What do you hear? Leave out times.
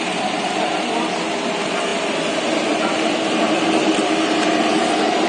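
Steady engine and street-traffic noise: a car engine running at idle amid passing traffic, even and unbroken.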